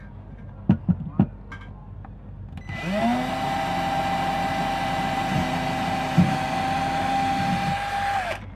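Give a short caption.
AEG cordless drill running in two long bursts. Each spins up quickly to a steady whine.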